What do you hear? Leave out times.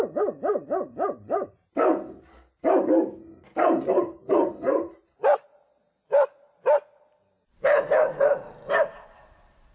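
Angry dog barking over and over.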